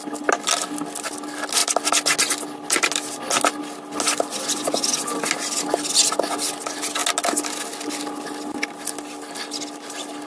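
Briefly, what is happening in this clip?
Bookcloth and paper rustling and scraping as they are handled and smoothed down with a bone folder over a freshly glued book case, with scattered light taps.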